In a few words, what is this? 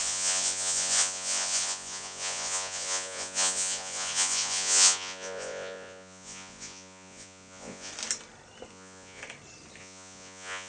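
spray paint can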